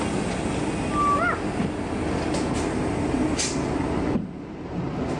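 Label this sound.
train door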